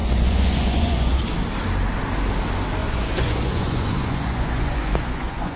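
A car engine's low rumble on the street, amid traffic noise.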